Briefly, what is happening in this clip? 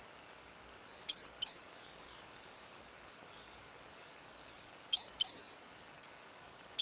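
Small woodland songbirds calling: a run of quick high chirps and twitters.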